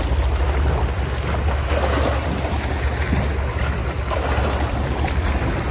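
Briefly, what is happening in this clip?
Wind rumbling on the microphone, with small waves washing against the rocks of a jetty.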